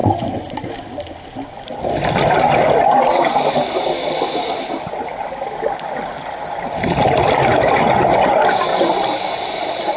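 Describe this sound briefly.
Scuba diver breathing through a regulator.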